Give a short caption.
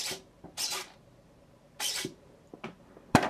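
A small hobby servo working a cat-flap door latch, whirring in a series of short, loud bursts as it drives the latch back and forth.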